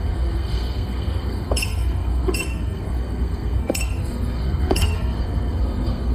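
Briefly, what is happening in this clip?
Konnwei KW720 battery tester's keypad being pressed.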